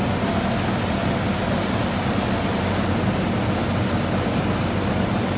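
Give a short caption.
Rice combine harvester running steadily: a constant low engine hum under an even wash of machine noise.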